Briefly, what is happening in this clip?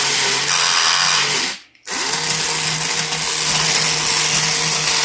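A vintage battery-operated walking bulldog toy whirs as its small electric motor drives the gears.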